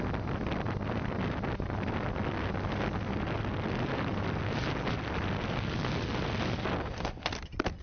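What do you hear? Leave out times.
Small quadcopter's motors and propellers running steadily, heard through its onboard camera with the propeller downwash buffeting the microphone.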